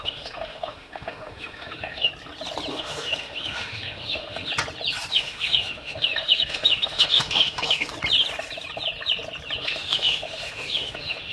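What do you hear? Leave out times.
A large brood of young chicks peeping continuously, many short high chirps overlapping.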